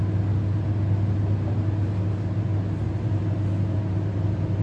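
Steady low hum with an even hiss beneath it, unchanging throughout.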